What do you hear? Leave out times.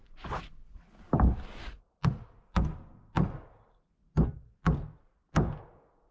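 Hammer driving nails into wooden deck boards.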